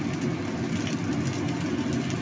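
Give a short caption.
Metal spatula scraping and turning fried rice in a black wok, with the rice sizzling.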